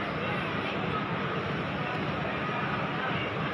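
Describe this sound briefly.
Steady, even machinery noise of a garment factory floor, with a faint babble of distant voices mixed in.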